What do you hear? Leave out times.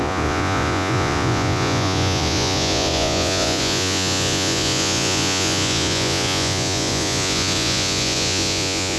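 Automatic car wash machinery running: a steady low rumble.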